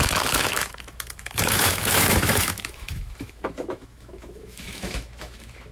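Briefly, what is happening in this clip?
Handling noise: rustling and scraping in irregular bursts as the phone is moved against nearby surfaces.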